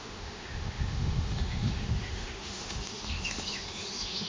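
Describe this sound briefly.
Honeybees buzzing around an open hive, a steady hum, with high chirps over it and a few low rumbles that come and go.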